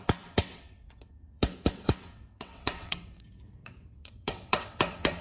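Hammer tapping a steel punch against a rusted, drilled-out broken exhaust manifold bolt in a 5.3L LM7 V8 cylinder head, each strike a sharp metallic tap with a short ring. The taps come in small clusters, then a quicker run of about five a second near the end, as the collapsed bolt starts to turn in its hole.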